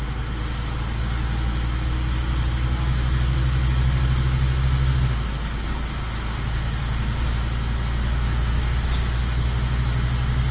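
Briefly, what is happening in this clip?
Scania OmniCity bus engine working hard, heard from inside the passenger saloon as the bus drives along.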